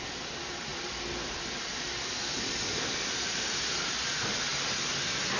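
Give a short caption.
South Eastern & Chatham Railway H class steam tank engine No. 263 running into the platform with its train.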